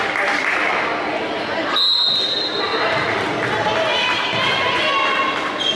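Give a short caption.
Volleyball match sounds in a gym.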